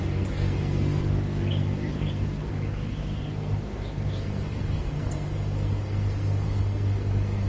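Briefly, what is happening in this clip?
Outdoor ambience.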